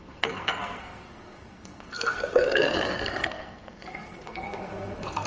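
Alcohol poured from a small glass beaker into a narrow glass measuring cylinder, a faint trickle whose pitch rises slowly as the cylinder fills. Two light glass clinks come about half a second in.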